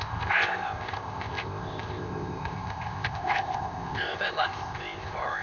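Sneaker footsteps on an asphalt court at a walking pace, as short irregular scuffs and taps over a steady low outdoor rumble.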